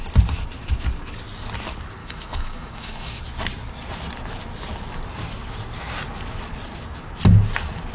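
Gloved hands rubbing oil into a candle on a metal tray: quiet rubbing and handling noises with small clicks, and one sharp knock about seven seconds in.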